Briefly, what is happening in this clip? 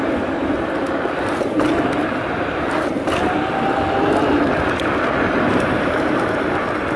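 Road vehicle noise: a steady rush with a faint humming tone that drifts in pitch, and a few short clicks.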